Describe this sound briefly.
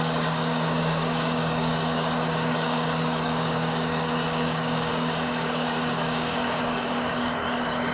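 End mill on a CNC knee mill cutting aluminum plate under a coolant mist spray. A steady whine of the spindle and cut sits over a constant spray hiss.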